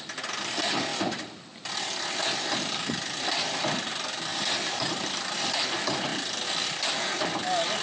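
Fairchild PT-19's Ranger inline-six engine being pulled through by hand at the propeller to prime it before a hand-prop start, with a sharp mechanical click about once a second.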